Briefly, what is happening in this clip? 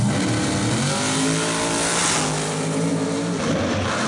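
Supercharged drag-racing car engines being revved hard.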